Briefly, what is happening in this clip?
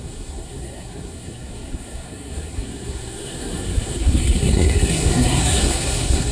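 Honda XRE 300 motorcycle's single-cylinder engine heard from on board, revving up and dropping back several times as it shifts through the gears.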